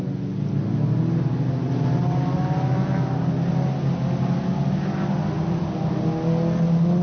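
Engines of several front-wheel-drive, four-cylinder sport compact race cars racing together on a dirt oval, a blend of engine notes drifting up and down, growing louder toward the end.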